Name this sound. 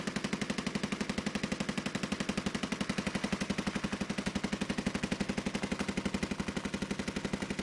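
machine gun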